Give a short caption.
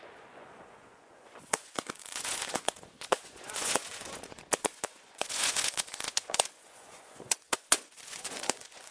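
New Year's Eve fireworks. There is one sharp bang.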